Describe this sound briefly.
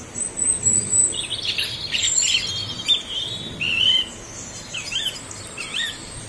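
Dawn chorus: several songbirds singing and calling over one another, with short chirps, thin high whistles and quick trills, over a faint low background hum.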